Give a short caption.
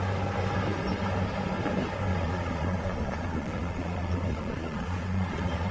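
Komatsu D53P crawler bulldozer's diesel engine running steadily with a deep hum.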